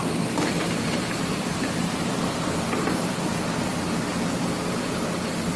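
Electric fan blowing steadily, a constant whooshing hum, with two short knocks about a second and two and a half seconds in.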